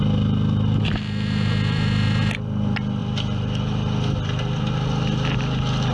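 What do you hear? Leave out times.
Ride-on lawn mower's engine running steadily while it mows grass, growing louder as the mower comes closer.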